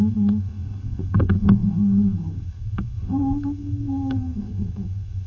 Lukniai, Lithuania, rubbing trees
contact microphones on a branch of tree rubing to other tree in a wind
12 April, 15:35